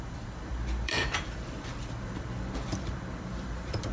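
One sharp knock of something hard against dishware about a second in, then a few faint handling ticks near the end, against a low steady room hum.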